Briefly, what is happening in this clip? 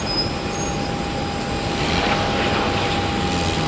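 Jet engines of an Airbus A380-800, its four Rolls-Royce Trent 900 turbofans, running as the airliner moves along the runway.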